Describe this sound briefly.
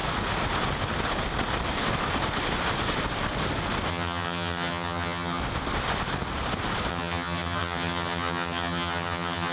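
Steady wind rush buffeting the microphone, mixed with tyre and road noise, from a camera mounted on the outside of a car driving at highway speed. The noise is loud and even throughout, with no engine note standing out.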